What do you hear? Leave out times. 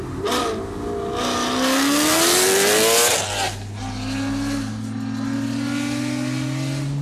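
Straight-piped Lexus RC F's V8 accelerating hard, heard from inside the car: the engine note climbs in several rising pulls, dropping back at each upshift.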